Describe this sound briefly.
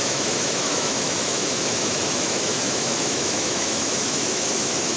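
Waterfall pouring over a rock ledge close to the microphone.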